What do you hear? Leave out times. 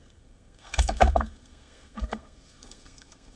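Small metal clicks and taps of jewelry pliers on wire and findings over a wooden table while a wire loop is wrapped.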